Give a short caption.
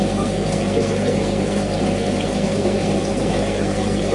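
Aquarium water trickling steadily, as from a running filter, over a low steady hum.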